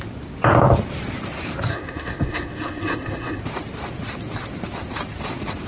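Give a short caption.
Paper towel rubbing and dabbing over a paint-covered polymer clay bottle, faint soft rustling with small scattered ticks.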